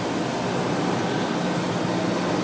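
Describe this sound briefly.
Cessna 172SP's four-cylinder Lycoming IO-360 engine and two-bladed propeller running steadily in flight, heard inside the cabin as a loud, even drone with a low hum under rushing air.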